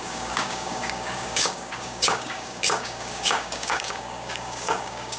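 A large kitchen knife chopping an onion on a thick wooden cutting board: about eight sharp knocks, spaced unevenly about half a second to a second apart.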